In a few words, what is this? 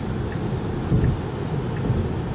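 car road noise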